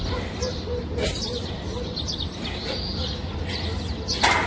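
Small birds chirping over a steady low hum, with a short burst of noise a little over a second in and a louder one near the end.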